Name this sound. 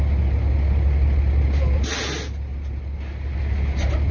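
road traffic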